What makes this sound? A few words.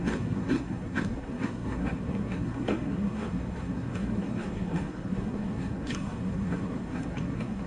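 chewing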